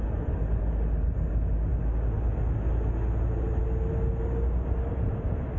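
Open-top convertible driving along, with a steady deep rumble of engine and tyres on the road. A faint thin whine sits above it for a second or two about three and a half seconds in.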